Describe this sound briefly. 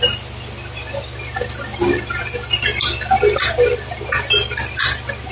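Light clicks and taps of an air gun's metal receiver and wooden stock knocking together as they are handled and fitted.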